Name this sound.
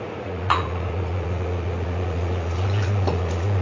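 pouring water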